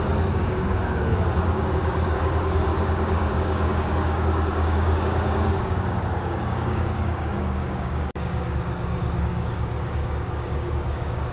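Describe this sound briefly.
Caterpillar 988B wheel loader's big V8 diesel engine running and working under load as it handles a marble block.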